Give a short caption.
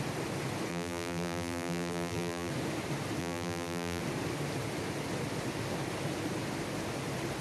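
Mountain creek rushing and splashing over boulders in a small cascade: a steady, unbroken rush of water.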